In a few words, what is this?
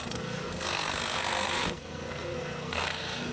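jackhammer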